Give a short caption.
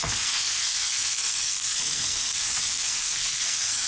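Hamburger steak patties sizzling steadily in oil in a frying pan.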